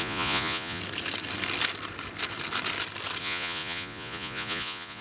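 Plastic packaging crinkling and rustling in irregular bursts as it is handled and pulled open by hand.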